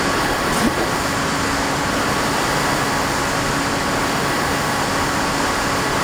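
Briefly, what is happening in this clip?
Steady motor whine and propeller noise with wind rush from a radio-controlled model aircraft in flight, recorded on board. The pitch holds level throughout, as at a constant cruising throttle.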